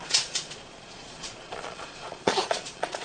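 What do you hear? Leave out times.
Scattered light knocks and clicks of wood being handled, with some shuffling: a wooden batten and timber on wooden staging beside the boat's frames.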